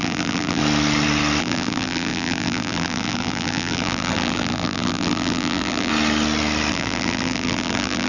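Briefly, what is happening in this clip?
Swaraj tractor diesel engine running loud at steady high revs.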